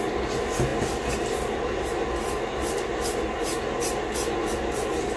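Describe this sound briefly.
Paintbrush spreading glue over a glitter-coated cup.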